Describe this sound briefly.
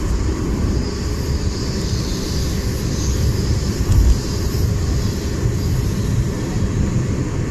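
Steady low rumble of a car's road and engine noise heard inside the moving car's cabin.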